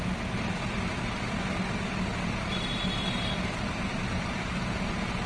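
A steady low background hum, with a short high-pitched beep about three seconds in.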